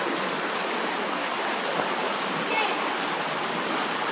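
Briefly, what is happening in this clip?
Steady rushing water from a waterfall, an even, unbroken roar.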